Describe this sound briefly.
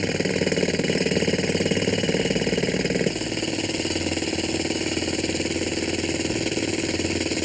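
Jackhammer chiselling into concrete: fast, steady hammering, loud.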